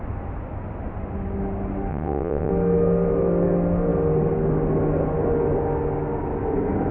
Rue Jacques Cartier, Aix-les-Bains, France - Star et son public
Orelsan parle à son public au festival Musilac, sur l'esplanade du lac du Bourget, le son de la sono est déformé par les échos multiples sur les façades d'immeubles du quartier, captation sur un balcon avec ZoomH4npro.